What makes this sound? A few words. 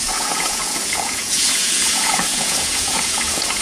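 griddle sizzle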